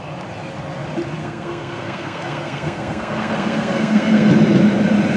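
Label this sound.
electric train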